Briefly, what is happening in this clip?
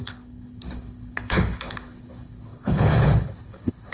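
Plastic diesel fuel filter housing knocked and shifted against the jaws of a bench vise: scattered sharp clicks and knocks.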